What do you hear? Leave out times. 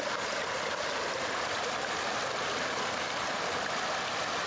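Water pouring from stone spouts into a bathing pool: a steady, even rush.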